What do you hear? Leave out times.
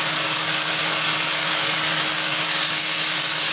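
Homemade belt grinder driven by an angle grinder's motor, running steadily with a whine and the hiss of the sanding belt.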